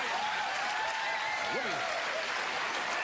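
Studio audience applauding, with cheers and whoops over the clapping; the sound cuts off abruptly at the end.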